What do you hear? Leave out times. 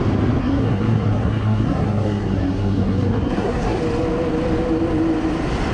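Motorcycle engine running steadily as the bike rides along at road speed, under a constant rush of wind over the microphone.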